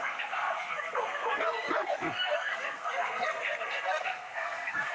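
Several hunting dogs yelping and baying over one another without a break, high-pitched and excited.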